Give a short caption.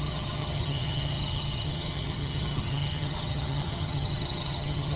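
Ecovacs DEEBOT T9+ robot vacuum running while it vacuums and mops, a steady motor hum with a high whine.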